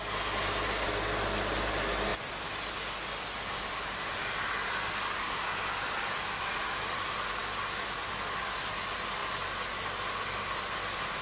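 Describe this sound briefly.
Band sawmill running, its blade cutting lengthwise through a large log with a steady mechanical drone. The deep hum underneath grows weaker or stronger abruptly a few times.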